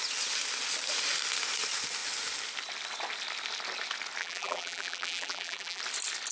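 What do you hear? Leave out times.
Meatballs sizzling on a charcoal grill grate: a steady frying hiss with small crackles.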